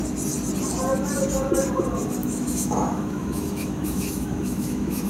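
Marker pen writing on a whiteboard: faint, short scratchy strokes with the odd brief squeak as a word is written out.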